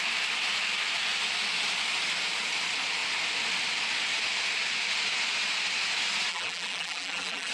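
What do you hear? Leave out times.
HO scale model freight train, pulled by a Life-Like GP38 locomotive, running on the layout's track: a steady whirring rush of wheels on rails.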